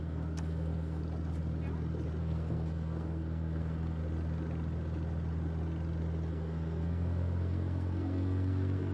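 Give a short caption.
Motorboat engine running steadily, its speed shifting up and down a few times.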